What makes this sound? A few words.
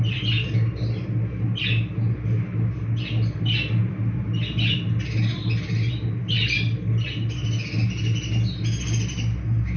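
parrot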